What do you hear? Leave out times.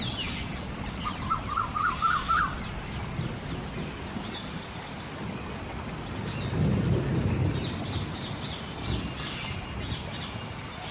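Forest ambience: several birds chirping and calling in short high notes.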